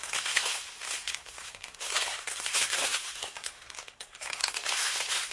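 Plastic packaging crinkling as hands handle small plastic bags of diamond-painting drills and the canvas's plastic wrapping, in many short crackling rustles.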